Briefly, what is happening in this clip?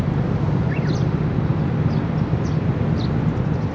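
Steady low engine rumble from tugboats working hard to turn a large warship.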